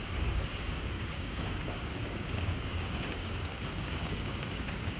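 Steady, even hiss-like background noise with a few faint ticks.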